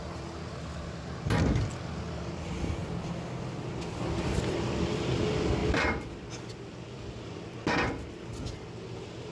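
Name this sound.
knock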